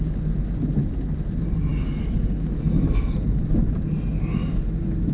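Range Rover Sport running slowly over a rough, wet gravel track, heard from inside the cabin: a steady low rumble of engine and tyres on the loose surface.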